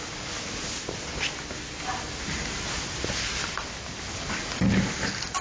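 Scattered light knocks and clicks indoors, with one louder, heavier thump about four and a half seconds in and a sharp click just after it.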